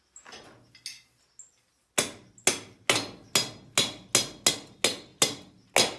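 About ten sharp hammer blows, two to three a second, each with a short metallic ring, as a wheel is driven onto a wagon axle.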